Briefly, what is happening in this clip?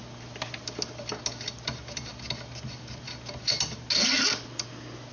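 Hands taking apart an Ultimaker 2+ 3D printer's print head: light clicks and taps of small parts.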